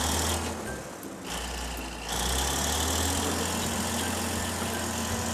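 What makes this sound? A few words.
engine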